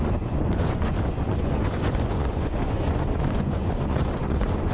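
Wind buffeting the microphone on a moving passenger train, over the steady low rumble of the train running along the track.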